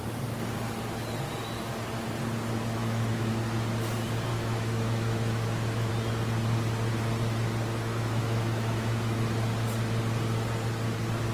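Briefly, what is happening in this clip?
Alstom R160A subway car standing with its doors open.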